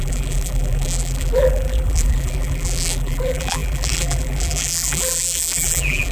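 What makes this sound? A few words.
plastic tape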